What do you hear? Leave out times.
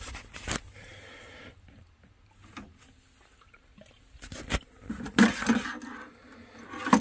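Hand work on a Navien tankless water heater during a heat exchanger replacement: irregular scraping, rubbing and sharp clicks of tools and parts being handled, coming in bursts with pauses between.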